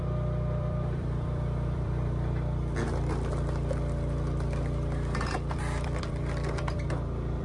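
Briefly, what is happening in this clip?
Hydraulic log splitter at work: an engine runs steadily, its note shifting as the splitter takes up load. Logs crack and splinter apart in sharp snaps several times.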